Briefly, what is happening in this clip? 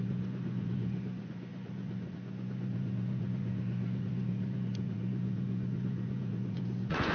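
Helicopter flying, a steady engine and rotor hum with a fine rapid beat.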